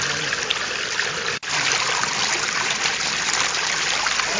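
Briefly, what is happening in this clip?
Water from a small garden fountain of stone basins, trickling and splashing in a steady rush.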